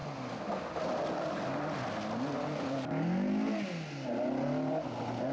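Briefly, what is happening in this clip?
Talbot Sunbeam rally car's Vauxhall 16-valve four-cylinder engine driven hard, its revs climbing and dropping again and again through gear changes.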